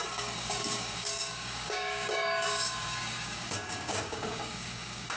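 Diced potatoes and carrots tipped from a stainless steel saucepan into a hot cast-iron skillet: a spoon scraping and knocking on the metal, with several sharp clanks, one ringing out about one and a half seconds in, over the sizzle of the frying pan.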